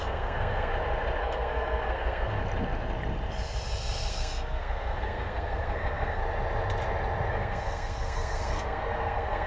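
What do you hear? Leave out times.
Underwater, a steady machinery drone with a constant low hum runs throughout.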